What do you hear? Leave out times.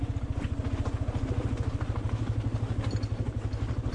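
Motorcycle engine running at low speed while the bike rattles over a rocky dirt track.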